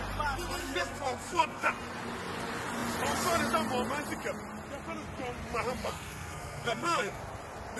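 Speech, not picked up as words, over steady low road-traffic noise.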